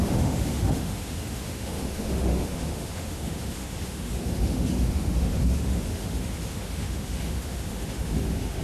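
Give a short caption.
Rain-and-thunder ambience.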